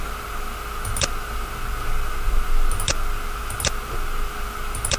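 Four computer mouse button clicks: one about a second in, two close together around the middle, and one near the end. A steady faint hum runs underneath.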